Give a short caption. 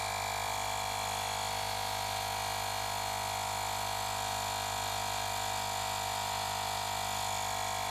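TEKGINE portable cordless tire inflator's small compressor running steadily under load, pumping up a car tire toward its preset 32 psi.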